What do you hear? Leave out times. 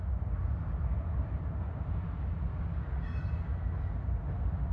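Double-stack intermodal freight train rolling past: a steady, heavy low rumble of the cars on the rails.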